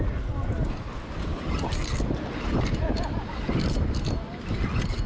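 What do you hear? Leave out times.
Wind buffeting the microphone in a steady low rumble, with scattered short clicks and taps throughout.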